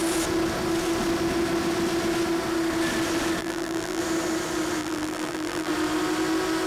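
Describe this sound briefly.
Blackout Mini H quadcopter's brushless motors and propellers whining steadily in flight, heard from the onboard camera.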